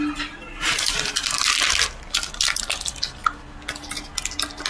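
Trading-card pack wrapper being torn open and crinkled, a dense crackle lasting about a second from about a second in, followed by scattered light clicks and rustles of the cards being handled.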